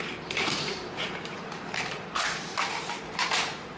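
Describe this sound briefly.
Clinks and knocks of an aluminium Bialetti moka pot and a coffee tin being handled and set on a gas hob.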